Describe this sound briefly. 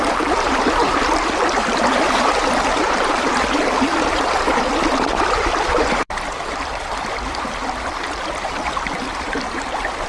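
Shallow, rocky river running and babbling over stones, a steady rush of water.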